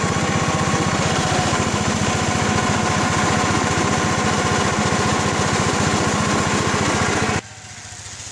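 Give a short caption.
Small engine of a 7.5-inch-gauge ride-on diesel switcher locomotive running steadily as it pushes a snowplow through snow.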